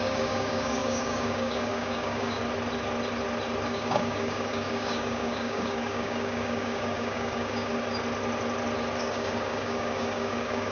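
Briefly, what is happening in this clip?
35 mm film projector running: a steady mechanical whir and hum.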